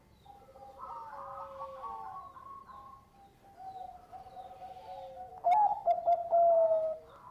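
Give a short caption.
Bangkok-type zebra dove (perkutut) singing.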